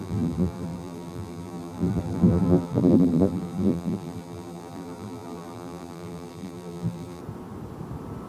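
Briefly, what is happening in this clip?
Wind buffeting the microphone.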